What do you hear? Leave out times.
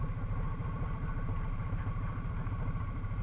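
Cruiser motorcycle engine running steadily under way, heard from the rider's seat.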